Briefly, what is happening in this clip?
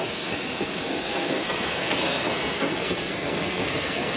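Narrow-gauge train running along the rails: a steady rolling rumble with faint high wheel squeal, which is more noticeable in the later part.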